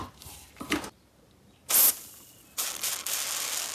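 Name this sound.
ratchet screwdriver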